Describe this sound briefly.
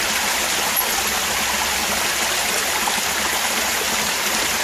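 Steady rushing background noise.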